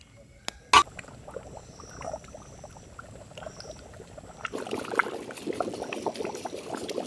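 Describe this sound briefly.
Thick mutton curry bubbling and sloshing in a large iron kadai as it is stirred with a long ladle.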